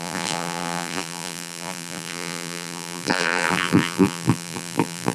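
A stack of cardboard trading cards being handled and shuffled by hand: faint rustling, then a short loud swish a little over three seconds in, followed by a run of about six sharp clicks.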